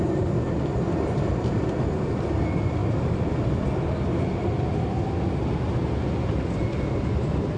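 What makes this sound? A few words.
subway train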